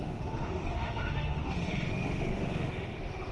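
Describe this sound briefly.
City street traffic ambience of passing cars and motor scooters.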